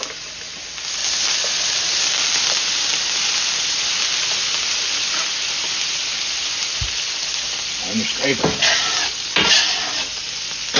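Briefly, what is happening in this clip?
Warm water hitting a hot steel flat-top griddle, sizzling loudly into steam.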